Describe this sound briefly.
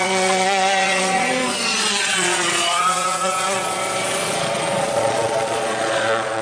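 Vintage racing go-kart engines revving hard as several karts race past. Their pitch rises and falls repeatedly as they accelerate and lift, with overlapping engines.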